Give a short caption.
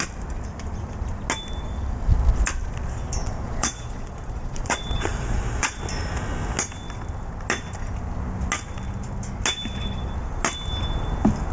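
Cold Steel Latin machete chopping a wooden branch into firewood.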